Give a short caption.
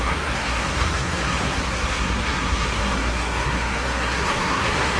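Road traffic with heavy diesel trucks moving slowly past, a low, steady engine sound throughout.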